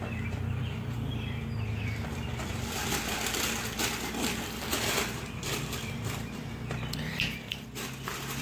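Parchment paper crinkling and rustling as a rack of spare ribs is pressed down into a cast-iron Dutch oven lined with it. Two sharp clicks come near the end.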